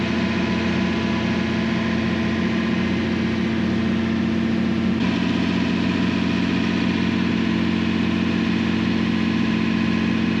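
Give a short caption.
Fishing boat's engine running steadily under way.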